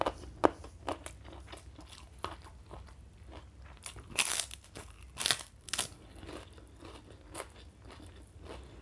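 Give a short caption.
Close-miked eating: crisp crunches from biting pink kerupuk crackers, with chewing in between.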